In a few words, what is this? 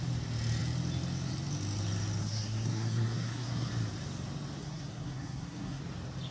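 car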